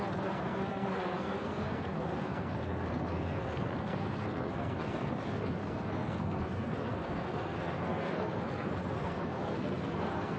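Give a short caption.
Autel EVO II quadcopter's motors and propellers buzzing close to the microphone, a steady multi-pitched drone whose pitch wavers a couple of times as the drone climbs, with wind on the microphone.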